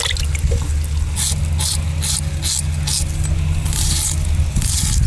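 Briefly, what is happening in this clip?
Red onion being cut against a curved iron blade fixed on a wooden board.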